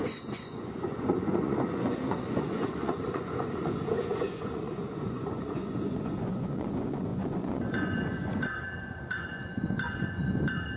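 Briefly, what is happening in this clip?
Amtrak passenger cars rolling past: a steady rumble of steel wheels with rapid clicking over the rail joints.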